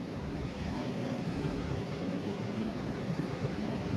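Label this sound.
ocean waves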